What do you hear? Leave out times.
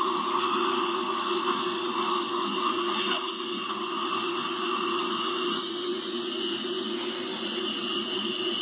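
Surgical suction aspirator drawing at the wound in the mouth: a continuous airy hiss with a steady, unchanging motor hum.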